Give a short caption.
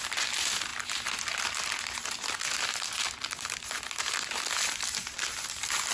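Brown kraft paper bag handled and folded by hand, crinkling and rustling almost without a break, with a few short pauses.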